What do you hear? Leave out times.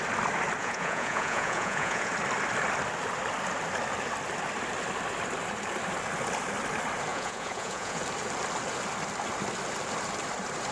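Water of a shallow rocky stream rushing and splashing over and between boulders.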